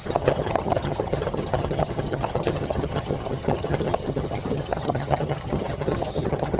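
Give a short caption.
Horses' hooves clopping and a horse-drawn covered wagon rattling along a dirt road: a dense, steady run of clops and knocks with a steady high hiss above.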